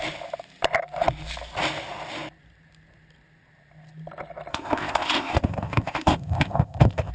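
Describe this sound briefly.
GoPro camera in a towed dredge dragging over the seabed underwater: dense scraping and rushing with many knocks and bumps.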